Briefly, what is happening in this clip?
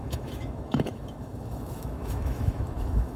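Hand trowel digging into turf and soil to expose a buried sprinkler head, with three sharp knocks as the blade is driven in.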